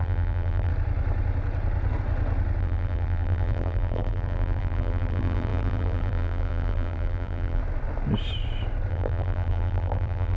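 BMW GS adventure motorcycle engine running steadily at low revs in second gear while riding slowly on a dirt road. A short high-pitched sound comes about eight seconds in.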